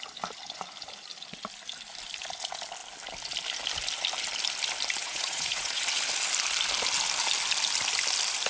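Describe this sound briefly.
Pieces of tilapia dropped into hot oil in a wok and frying.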